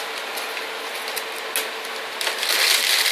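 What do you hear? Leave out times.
Plastic packaging being handled: a couple of sharp clicks.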